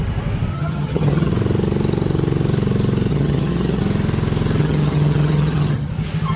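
Honda XRM 110's single-cylinder four-stroke engine running at low speed, picking up slightly about a second in, then dropping back to idle about six seconds in.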